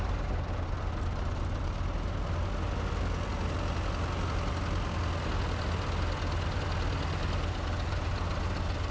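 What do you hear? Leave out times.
Backhoe loader's diesel engine running steadily, heard close up, with a strong low rumble while it loads dirt into a tractor trolley.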